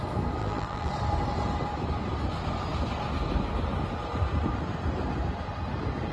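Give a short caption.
Freight train passing close by: a Canadian Pacific diesel locomotive's engine goes past and fades as it moves off.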